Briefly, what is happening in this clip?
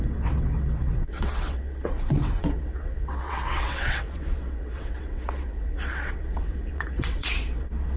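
Pen and felt-tip marker nibs stroking across notebook paper: a series of scratchy swishes as lines and swatches are drawn.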